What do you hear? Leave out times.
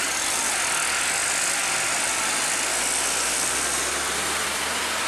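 Isuzu Giga twin-steer truck's diesel engine running under load on a steep climb.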